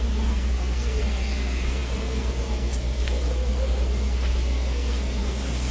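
Steady low rumble of wind buffeting the camera microphone outdoors, with one short sharp click about two and a half seconds in.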